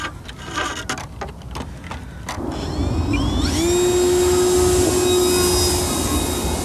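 Brushless 2212 1400kv electric motor and folding propeller of a small RC plane spooling up with a rising whine to full throttle at hand-launch, then holding a steady high whine as the plane climbs out. The whine eases off near the end. Handling clicks and wind noise come before it.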